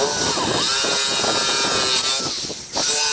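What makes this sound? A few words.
electric drill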